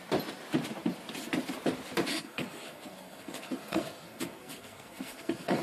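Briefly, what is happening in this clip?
Kicks and punches landing on a handheld Tapout strike shield, giving sharp slapping thuds in uneven runs, a dozen or more across the stretch.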